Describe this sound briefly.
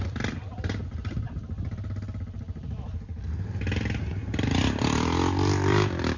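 A snorkelled mud ATV's engine revving in repeated bursts, its pitch climbing and falling. The rider is off the machine wrestling it through deep mud water, so it is bogged down.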